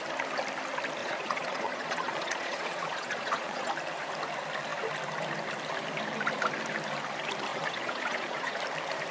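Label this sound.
stream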